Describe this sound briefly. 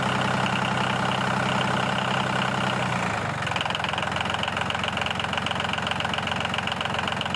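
Engine sound for a model tractor.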